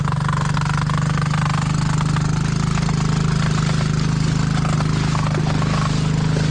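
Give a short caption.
Small kids' ATV engine running at a steady low speed as the quad is driven through deep pond water.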